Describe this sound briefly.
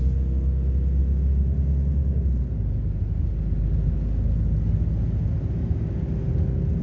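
MAZ-226 bus driving, heard from inside the passenger cabin: a steady low engine and road rumble.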